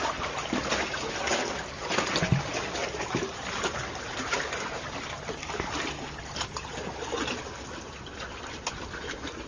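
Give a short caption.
Water lapping and trickling against moored boat hulls and a floating dock, with scattered small clicks and knocks.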